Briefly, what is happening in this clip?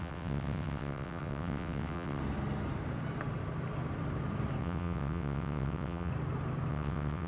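Heavy trucks' diesel engines running at low speed as they pull away.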